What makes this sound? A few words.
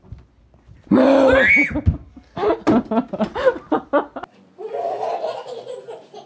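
laughter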